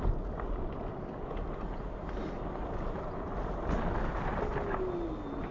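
Wind and road noise from riding an electric scooter, a steady rush, with a short falling whine about four and a half seconds in.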